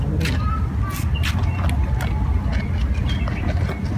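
Cats crunching dry kibble: irregular sharp crunching clicks over a low steady rumble, with a few faint short chirps.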